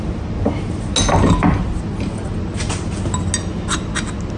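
Metallic clinks and taps of a steel strong-tie bracket being taken out of a bench vise and handled, loudest in a quick cluster about a second in, then lighter ticks as a metal sliding bevel is set against the bracket.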